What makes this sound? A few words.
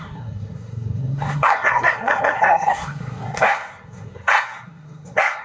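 dog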